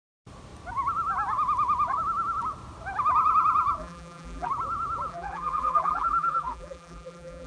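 A bird-like call, a rapid quavering warble repeated in about four phrases with short rising slides between them, over a faint steady tone.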